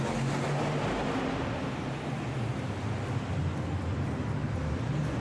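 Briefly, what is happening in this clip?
Road traffic noise.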